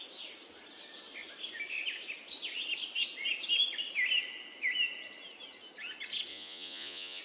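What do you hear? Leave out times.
Birds singing.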